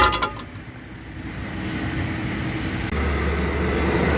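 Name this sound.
vehicle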